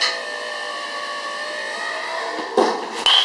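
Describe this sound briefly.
Easton XL1 BBCOR baseball bat hitting baseballs.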